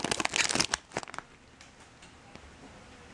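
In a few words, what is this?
foil wrapper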